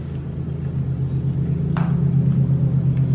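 A steady low mechanical hum with a faint even pulse, and a single short click about two seconds in from a metal spoon against an ice cream cup.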